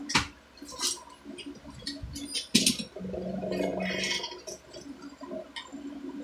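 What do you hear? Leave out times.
Tools and metal parts being handled and set down: scattered clicks and knocks.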